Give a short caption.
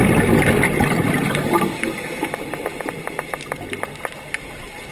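Scuba regulator exhaust bubbles heard underwater.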